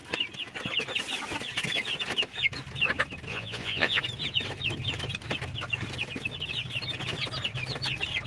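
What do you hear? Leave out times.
A flock of free-range chickens clucking and calling continuously, many short high calls overlapping, with some rustling of plastic bags as feed is handled.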